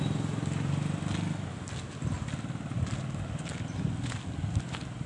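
A motor vehicle engine running steadily and fading away over the first second and a half, then scattered light clicks and taps.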